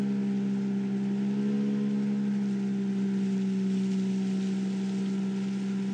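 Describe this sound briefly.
Jet boat's motor running at a steady speed, a constant hum that holds one pitch throughout.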